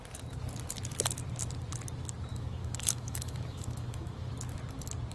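Small plastic candy wrapper crinkling and crackling in a run of quick, irregular clicks as it is fiddled with and picked open by hand.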